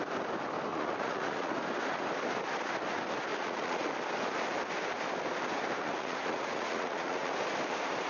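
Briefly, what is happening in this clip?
Steady rush of wind and tyre noise from a car driving at road speed, picked up by a camera mounted on its roof.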